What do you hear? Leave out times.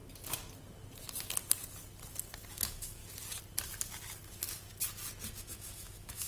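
Blue tape being pulled off the roll, torn and pressed down onto cardboard and paper, with paper rustling.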